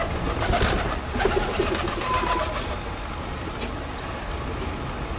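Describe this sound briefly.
European goldfinch pecking and cracking thistle seeds at a plastic tube feeder: scattered sharp clicks.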